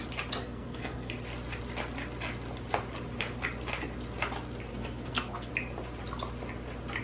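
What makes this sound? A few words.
chewing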